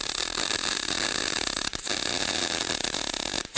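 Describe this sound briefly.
MIG welding arc from a 110 V H&S Autoshot HSG130 welder running hard (solid) wire under shielding gas, a steady hiss along one pass on a T-joint, with a few brief breaks in the arc.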